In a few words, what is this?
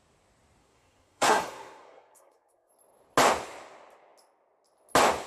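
pistol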